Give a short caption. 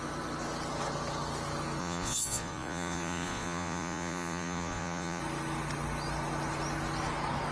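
A high-pressure drain jetter's engine runs steadily in the background.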